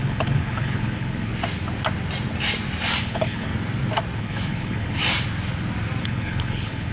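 Light metallic clicks and taps from a clutch release bearing being handled and fitted on the input-shaft sleeve inside a manual transmission's bell housing, over a steady low mechanical hum.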